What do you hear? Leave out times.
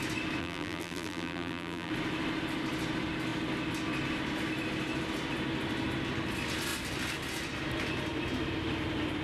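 Inside a LiAZ-677M bus on the move: steady engine and road rumble with a drone that drifts in pitch, and scattered clicks and rattles from the body.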